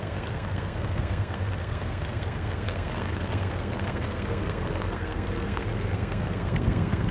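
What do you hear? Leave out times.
Double-stack intermodal freight train rolling slowly across a steel girder bridge: a steady rumble and hiss of wheels on rail.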